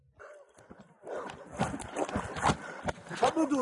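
Sound of recorded footage of a police officer wrestling with a man, resuming after a pause: scuffling, rustling and knocking with strained, unclear voices.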